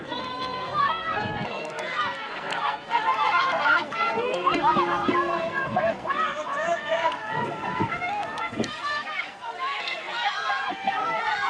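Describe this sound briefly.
Many voices of a sideline crowd shouting and calling out at once, overlapping continuously without clear words.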